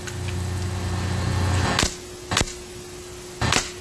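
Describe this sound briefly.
Four sharp shots from a Marksman 2004 air pistol, irregularly spaced.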